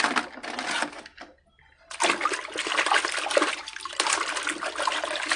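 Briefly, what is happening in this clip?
Hand sloshing and splashing in a basin of soapy water.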